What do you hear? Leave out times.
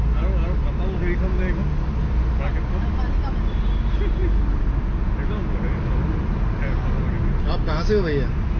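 Steady low rumble of engine and tyre noise heard inside the cabin of a moving car.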